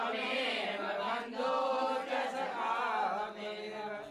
Rishikesh - cérémonie de la fin d'après-midi